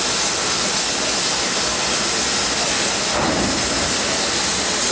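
Steam locomotives letting off steam: a steady, even hiss.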